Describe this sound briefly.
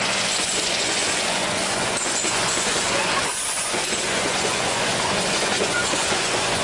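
Freight train's boxcars and hopper wagons rolling past close by: steel wheels on the rails making a loud, steady running noise that goes on without a break.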